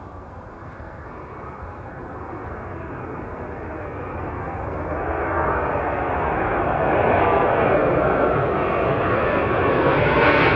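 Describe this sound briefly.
Twin-engine Boeing 777-300 jet airliner on landing approach passing low overhead.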